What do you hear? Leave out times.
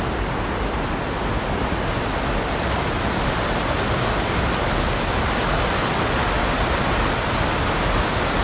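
A small rocky mountain stream rushing over rocks in white-water cascades, a steady, even rush of water.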